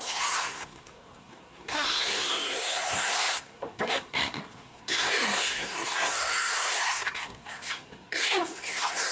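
Hands squishing and rubbing through chocolate-frosted cake in a glass baking dish, making wobbly, rude squeaking and squelching noises in four long bursts of a second or two each.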